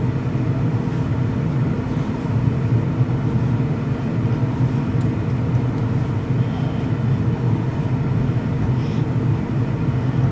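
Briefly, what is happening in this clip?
Ninja dual-zone air fryer running on the bake setting while it preheats: a steady fan drone with a fixed hum. Soft sounds of dough being kneaded by hand come through now and then.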